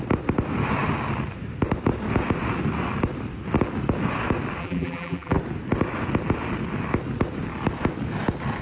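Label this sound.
fireworks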